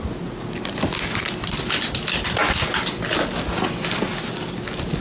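Soft, irregular crinkling and rustling of packaging being handled: a foil-wrapped candy and the shredded paper filler of a gift box.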